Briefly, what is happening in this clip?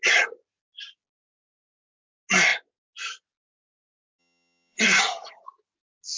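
A man breathing hard through his mouth while doing push-ups.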